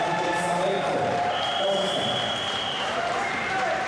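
Voices of a crowd in an arena hall, with a referee's whistle giving one long steady blast about one and a half seconds in, stopping the wrestling bout.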